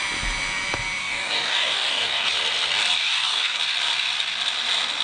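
Cordless rotary tool with a grinding stone spinning at high speed, a steady high whine while the aluminium-loaded stone is run against a wire-brush wheel to clean it. About one and a half seconds in, the sound turns to a harsher, louder hiss.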